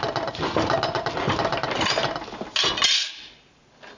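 Steel scrap clattering and clinking as a piece of eighth-inch steel is handled at a bench shear. About three seconds in there is one sharp metallic clank that rings briefly, then it goes quiet.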